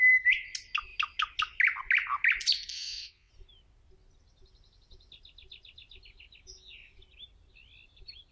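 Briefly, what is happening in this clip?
Nightingale singing.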